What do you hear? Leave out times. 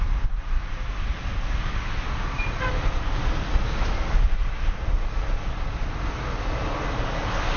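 Claas combine harvesters running while cutting and threshing grain: a steady low engine drone under a wash of machinery noise.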